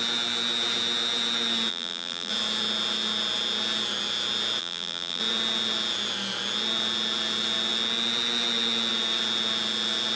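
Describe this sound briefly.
Handheld rotary tool spinning a felt polishing wheel against a plastic screwdriver handle, a steady high-pitched whine.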